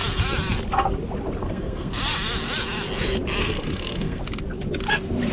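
Fishing reel being cranked in spurts against a hooked albacore tuna, its gears whirring and clicking, over the steady drone of the boat's engine.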